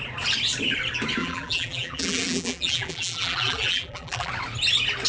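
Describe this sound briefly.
Plastic wrapping crinkling and packing tape being peeled off a new Epson L1300 printer: many short, irregular crackles over a steady low hum.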